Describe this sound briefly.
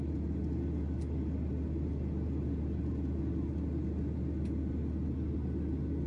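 Boeing 737-800 cabin noise heard from a window seat over the wing while climbing after takeoff: the steady, loud low rumble of the CFM56-7B turbofan engines and the airflow over the fuselage.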